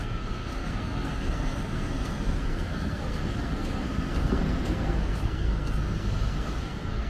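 City street ambience: steady traffic noise with a low rumble.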